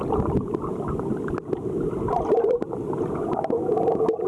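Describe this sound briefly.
Muffled gurgling and sloshing of stream water with many small clicks.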